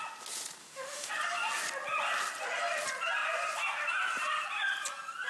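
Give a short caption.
A pack of dogs baying together in a continuous, overlapping chorus while running a rabbit on its trail.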